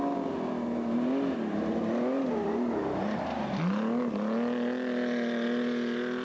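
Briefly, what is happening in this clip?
Several racing speedcar engines running hard together in a continuous loud drone. Their pitch rises and falls as the cars back off and accelerate.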